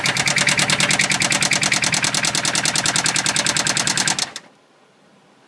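2003 Subaru WRX's turbocharged flat-four engine running with a fast, even clatter, a really nasty sounding motor: the engine is bad, and a new oil pump and sending unit did not cure the noise. The engine stops abruptly near the end.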